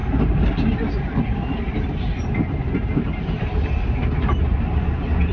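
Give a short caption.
Steady low rumble of a Volvo coach's engine and road noise heard from inside the cabin while driving.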